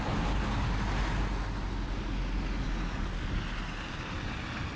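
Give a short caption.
Traffic passing on a wet, slushy city road, with tyre hiss.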